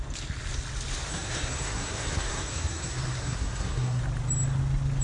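A Ford Maverick 4x4 drives through a shallow river ford, its tyres splashing and churning the water over a steady low engine hum. The hum grows a little stronger in the last second or two.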